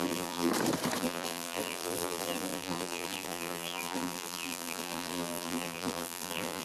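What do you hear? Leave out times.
A brood of ducklings peeping continually in many short, high chirps while they feed, with a steady clatter of small clicks and taps as they peck grain from their feeding dish.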